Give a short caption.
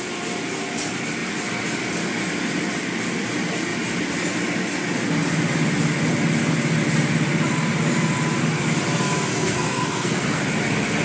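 Automatic tunnel car wash running: a steady mechanical hum of motors and spinning cloth brushes with hissing water spray, heard through a viewing window. A few sharp clicks sound over it.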